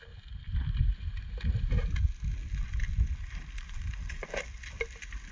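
Metal tongs clicking and scraping in a frying pan as chips are lifted out, with a few sharp clicks near the end, over a low, gusty rumble of wind on the microphone.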